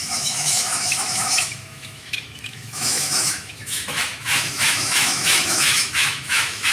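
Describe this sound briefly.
Plastic toy robots being handled.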